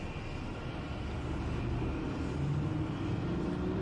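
Tour bus engine and road noise heard from inside the moving bus, a steady low rumble whose engine note strengthens a little about halfway through.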